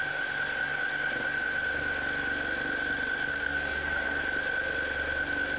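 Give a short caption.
Q'nique 19 longarm quilting machine running steadily while stitching free-motion quilting, with a constant high whine over its low mechanical hum.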